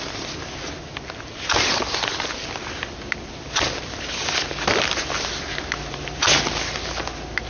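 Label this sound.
ferro rod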